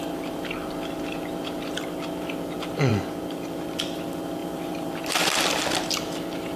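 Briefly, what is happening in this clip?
Close-miked chewing of a Chipotle bowl with faint wet mouth clicks, over a steady hum.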